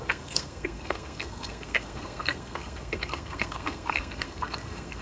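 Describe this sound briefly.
A person chewing a mouthful of crunchy fried corn-tortilla taco shell with chicken and lettuce. It comes through as faint, scattered small crunches and crackles, many of them in quick succession.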